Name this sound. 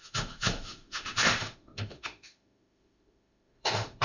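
knife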